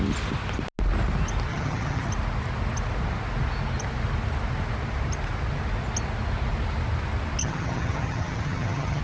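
Steady rain hiss with a low rumble underneath, and short, thin, high-pitched calls of small birds repeating every half second or so. The sound cuts out briefly about half a second in.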